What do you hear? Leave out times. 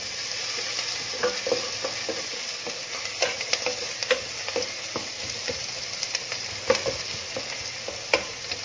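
Chopped onions sizzling in hot oil in a pan as they fry toward golden.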